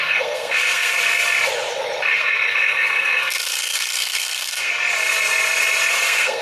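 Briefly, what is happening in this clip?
Small electric motors and gearboxes of a radio-controlled toy excavator whining as it works its boom, arm and bucket.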